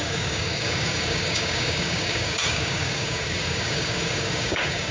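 Kitchen clatter: two sharp knocks of utensils about two seconds apart, the second louder, over a steady low rumble.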